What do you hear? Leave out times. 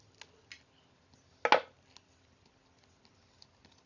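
Small diagonal cutters snipping and picking at the crusted centre rim of old paper speaker cones.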